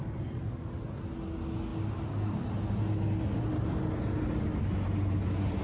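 Lamborghini Huracán's naturally aspirated V10 engine idling, a steady low hum that grows louder from about one and a half seconds in.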